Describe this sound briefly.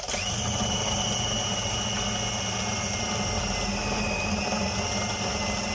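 A few clinks and knocks.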